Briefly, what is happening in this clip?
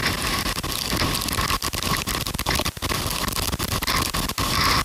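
Typhoon wind and rain buffeting the camera.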